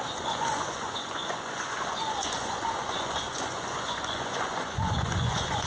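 Light rain making a faint, steady hiss, with a few short high squeaks scattered through it. Near the end a low rumble of movement comes in.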